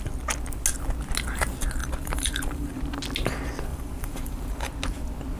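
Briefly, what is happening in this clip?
Close-miked eating: a person biting into and chewing crunchy food, with repeated crisp crunches and crackles over a steady low hum.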